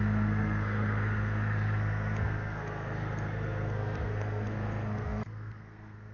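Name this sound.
machine hum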